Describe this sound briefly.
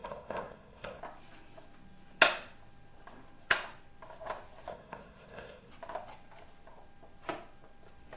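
Hard plastic toy ambulance being handled: scattered clicks and clacks of its parts, with four sharper knocks spread through.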